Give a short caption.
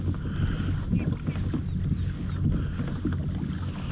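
Kayak on the water: low water and wind noise against the fishing kayak and its microphone, with small knocks from the hull and gear.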